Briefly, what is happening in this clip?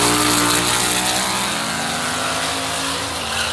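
Two drag-race cars' engines idling roughly at the starting line with occasional revs.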